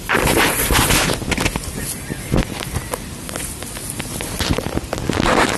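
Close handling noise from a fishing rod with a spinning reel and bankside grass: bursts of rustling and crackling, a single sharp click about two and a half seconds in, and another rustling burst near the end.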